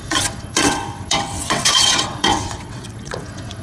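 A metal spoon stirring shrimp and vegetables in a stainless steel pot, knocking and scraping against the pot about six times in the first two and a half seconds, some strikes with a brief metallic ring. The stirring then goes quieter.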